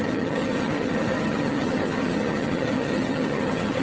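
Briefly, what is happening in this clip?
Steady background hum with hiss, like a fan or air conditioner running, with no distinct marker strokes standing out.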